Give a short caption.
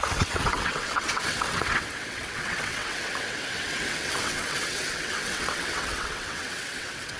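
Surf breaking and washing over rocks: a steady hiss of white water.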